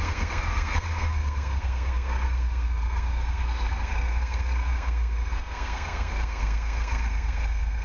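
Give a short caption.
Go-kart running at race pace, heard from a camera mounted on the kart: a heavy low rumble and a whine that rises and falls over and over as the kart speeds up on straights and slows for corners.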